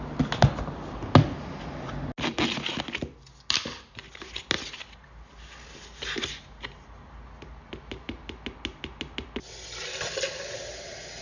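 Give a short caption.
Close-miked handling of a plastic protein powder tub and its scoop.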